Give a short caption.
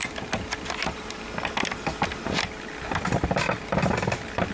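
Irregular light clicks and taps from handling the camera as it zooms in, over a faint steady hum.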